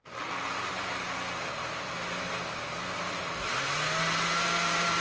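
Countertop blender switched on at high speed just after the start, chopping cauliflower florets in water. About three and a half seconds in, the motor note jumps up, and it runs steadier and louder.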